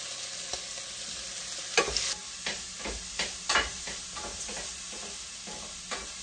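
Chopped mushrooms and onions sizzling in oil in a stainless steel pan. A wooden spatula stirs them, scraping and knocking against the pan in a quick run of strokes about two seconds in and once more near the end.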